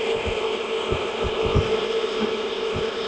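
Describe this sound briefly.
Indian mixer-grinder motor running steadily at full speed with a small steel jar held shut by hand, wet-grinding soaked cashews and coconut into a paste.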